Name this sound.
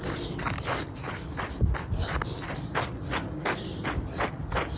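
footsteps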